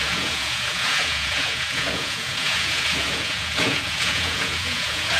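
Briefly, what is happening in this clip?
Fried rice sizzling in a wok as it is stir-fried, with a spatula scraping and knocking against the pan now and then.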